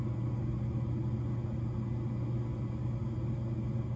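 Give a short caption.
York Diamond 80 gas furnace running: a steady hum from the draft inducer motor.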